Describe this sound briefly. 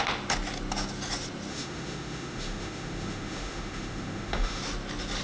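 Hands working soft bread dough on a floured wooden board: scattered soft rubbing and brushing strokes with a few light knocks as the dough is knocked back and pulled apart.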